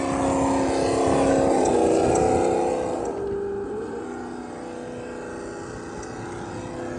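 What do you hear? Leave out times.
Electric motor and gear drive of a Traxxas TRX-4 radio-controlled crawler whining as it drives over rocks, the pitch rising and falling with the throttle.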